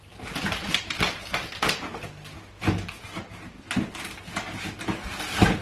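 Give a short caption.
Cardboard boxes being handled and moved: irregular thumps and knocks with scraping and rustling of cardboard and their contents.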